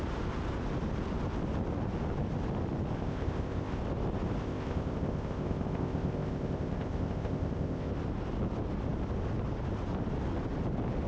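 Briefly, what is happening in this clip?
Steady wind and road noise of a car driving at speed, with wind buffeting the microphone.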